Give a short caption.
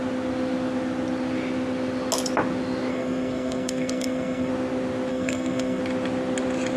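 Scattered light metallic clicks and taps of small turbocharger rebuild parts being handled and fitted onto the shaft by hand.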